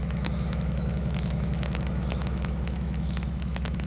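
ST44 locomotive's Kolomna 14D40 two-stroke V12 diesel running steadily while pulling a train: a deep, even, pulsing drone, with scattered sharp clicks over it.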